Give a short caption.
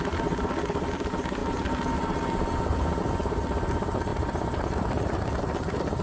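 Helicopter engine and rotor noise heard from inside the cabin: a loud, steady drone with a few steady tones.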